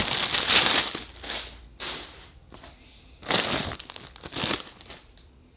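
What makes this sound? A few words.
plastic packaging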